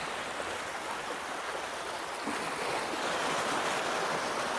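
Black Sea waves washing onto the shore as a steady rush, with one wave swelling louder about halfway through.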